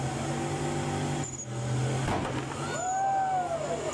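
Turbocharged V8 buggy engine held at high revs in a tyre-smoking burnout, with one sharp crack a little over two seconds in and squealing glides that rise and fall in the second half.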